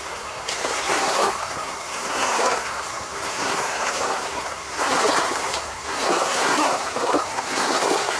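Water lapping and splashing around a spruce bark canoe as it is paddled, the sound swelling and easing every second or two.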